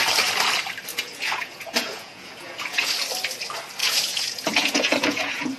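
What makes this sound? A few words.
pouring water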